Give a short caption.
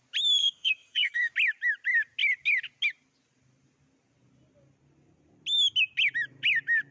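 Orange-headed thrush (anis merah) singing in separate loud phrases.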